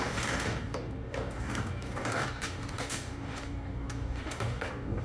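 Plastic clicks and light knocks as the round intake grille of a Samsung 360 ceiling cassette is handled and unclipped from the unit, a few a second at irregular intervals, over a low steady hum.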